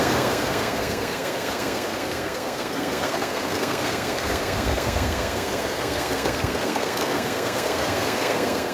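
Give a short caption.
Wind-driven rain sweeping over trees and a field.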